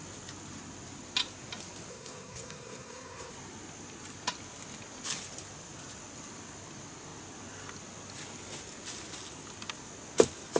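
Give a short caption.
Insects buzzing steadily at a high pitch.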